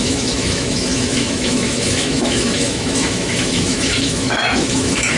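Hot oil sizzling steadily around frying buffalo fish, with scattered small pops and one louder crackle about four and a half seconds in.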